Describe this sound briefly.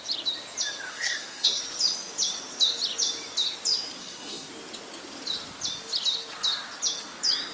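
Small songbirds chirping.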